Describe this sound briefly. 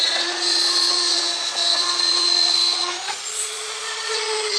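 Handheld rotary tool spinning a cutting bit through a plastic kick panel, a steady high motor whine.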